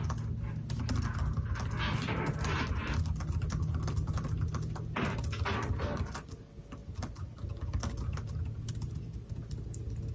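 Typing on a computer keyboard: a quick, steady run of key clicks, with one sharper, louder key strike about four and a half seconds in, then lighter, sparser typing.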